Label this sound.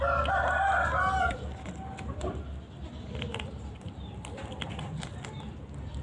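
rooster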